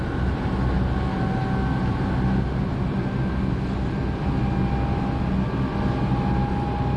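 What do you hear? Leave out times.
Running noise of a JR 311 series electric train heard from inside the carriage: a steady low rumble of wheels on rail. Faint high whines come and go over it.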